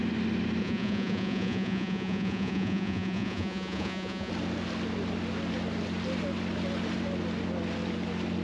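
A fishing boat's engine running steadily under way, with water rushing and splashing along the hull. The rush of water grows louder about three and a half seconds in.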